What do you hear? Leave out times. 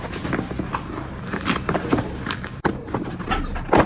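Cardboard boxes of tea capsules being handled on a wooden table: light taps, rustles and small clicks as a box is picked up and opened and plastic capsules are pulled out.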